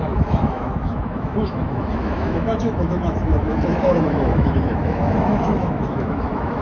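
Steady city road traffic noise, a low rumble with hiss, with a few faint words of speech in the middle.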